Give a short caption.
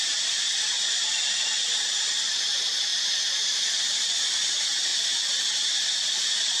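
Steady high-pitched drone of a forest insect chorus, unbroken and even in level throughout.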